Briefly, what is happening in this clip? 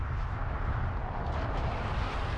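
Wind buffeting the microphone with a steady low rumble, while a wave washes up the beach.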